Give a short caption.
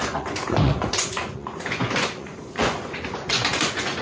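Pet leashes and harnesses clinking and rustling as a cat paws and chews at them: the metal snap clips and buckles rattle in irregular clatters.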